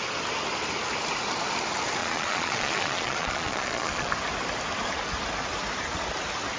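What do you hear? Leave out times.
Shallow, rocky mountain stream running over stones in a small riffle: a steady, even wash of moving water.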